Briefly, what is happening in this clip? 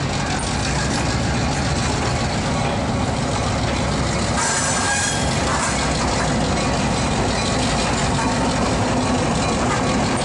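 EMD SW8 switcher's eight-cylinder 567 two-stroke diesel running as it moves covered hopper cars past.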